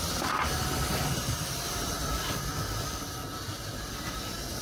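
Airfix OO-gauge Royal Scot model locomotive running on the track: a steady hum from its tender-drive motor and wheels on the rails, with one short, sharp clatter about half a second in.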